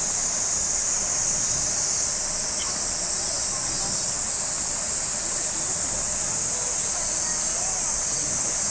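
A steady, high-pitched drone of summer cicadas that does not let up, with faint distant human voices beneath it.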